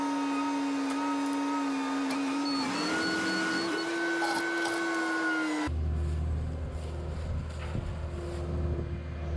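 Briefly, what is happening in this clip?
Diesel engine and hydraulics of a compact construction machine running at steady high revs.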